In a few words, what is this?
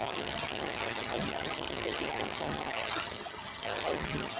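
floodwater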